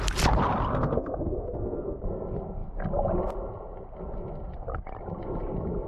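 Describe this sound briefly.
Sea water heard through an underwater camera.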